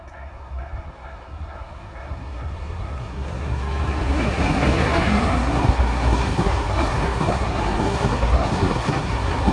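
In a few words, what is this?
freight train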